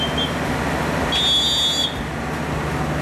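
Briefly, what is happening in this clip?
D19E diesel locomotive running with a steady low engine drone while it eases up to couple onto a passenger coach.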